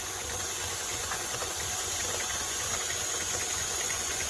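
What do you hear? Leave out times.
KitchenAid Classic Plus 275-watt stand mixer running steadily, its flat beater creaming butter and sugar in a steel bowl, with a high-pitched motor whine over a low hum.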